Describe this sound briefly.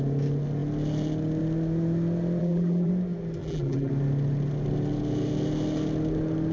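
Track car's engine heard from inside the stripped cabin while it is driven hard, its pitch climbing under acceleration and dropping sharply at gear changes.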